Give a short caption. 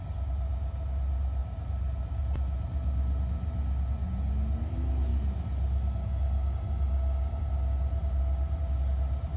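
Norfolk Southern freight train led by EMD diesel locomotives (SD40E, SD40-2 and GP60) approaching and passing close by: a heavy, steady engine rumble that grows louder as the locomotives near, with a steady high whine above it.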